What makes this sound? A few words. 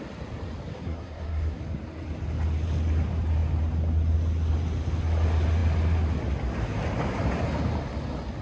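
wind and waves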